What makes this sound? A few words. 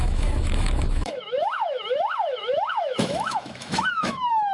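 siren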